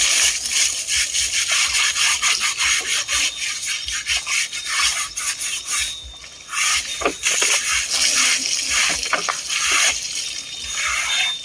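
Bucketfuls of water thrown over an Asian elephant, splashing off its back onto the ground, with hands scrubbing and rubbing the wet hide in between. Short sharp splashes and slaps stand out about seven and nine seconds in.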